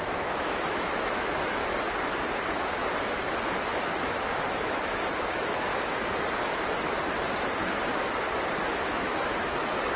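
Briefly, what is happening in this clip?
River water rushing steadily over a shallow, rocky riffle.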